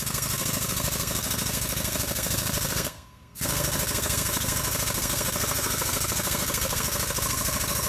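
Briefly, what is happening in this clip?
Air-over-hydraulic shop press pump running with a loud, rapid chatter while the ram presses a bearing and retaining collar onto an axle shaft.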